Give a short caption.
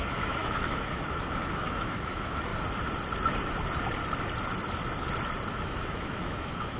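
Steady rushing of a shallow, fast-flowing river over riffles.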